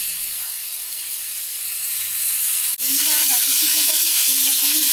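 Chicken pieces frying in hot oil in a pan: a steady sizzle that gets suddenly louder about two and a half seconds in.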